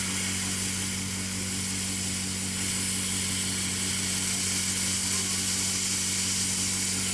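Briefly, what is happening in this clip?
Tenya CUT-60C plasma cutter, run on its built-in air compressor, cutting 12 mm steel plate. A steady low hum runs throughout.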